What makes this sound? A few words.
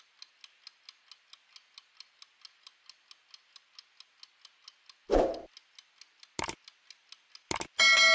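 kitchen timer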